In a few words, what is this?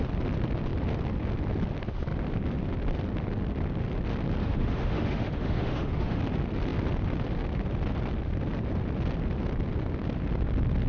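wind noise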